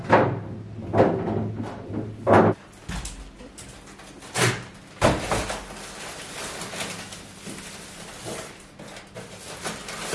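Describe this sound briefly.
Groceries being unpacked in a kitchen.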